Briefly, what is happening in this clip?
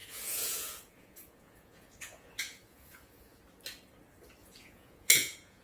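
Spicy instant noodles being slurped in two short hissy pulls, with chopsticks and a fork clicking against ceramic plates a number of times.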